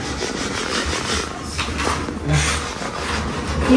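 A hand rasp scraping over a white strip of building material in repeated strokes.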